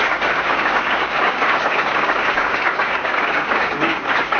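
A large audience applauding, a dense, steady clapping that does not let up.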